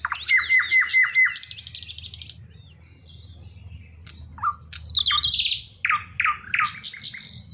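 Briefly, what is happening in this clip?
Common nightingale singing: varied phrases of whistles and rapid repeated notes, broken by short pauses.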